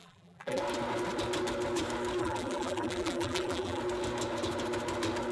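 Stand mixer switching on about half a second in, after two short clicks, and running steadily at medium speed with its dough hook kneading bread dough: a motor hum with rapid ticking over it.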